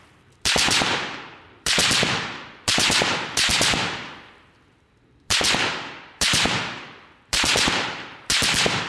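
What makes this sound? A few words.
machine gun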